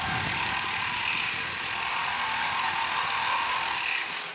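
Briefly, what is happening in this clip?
Electric drill spinning a wet diamond core bit through a granite countertop.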